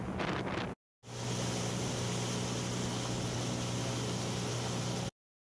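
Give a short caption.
Motorboat engine running steadily at speed, a low hum under the rush of water and wind on the microphone.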